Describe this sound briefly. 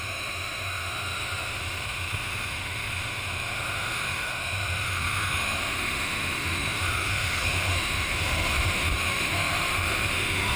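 Vortex ROK two-stroke kart engine on track.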